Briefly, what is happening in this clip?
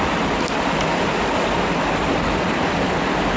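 Creek water running steadily over a small rocky riffle, an even rushing, with a few faint ticks.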